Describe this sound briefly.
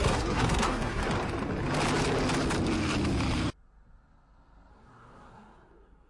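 Dashcam sound from inside a moving vehicle: steady road and engine noise.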